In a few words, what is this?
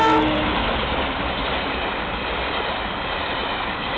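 horn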